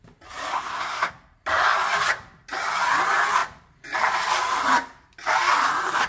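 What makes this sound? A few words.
trowel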